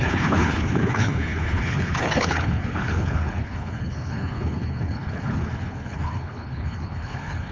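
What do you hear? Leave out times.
Freight train wagons rolling slowly while shunting, with a rumble and wheel clatter and a few short wheel squeals.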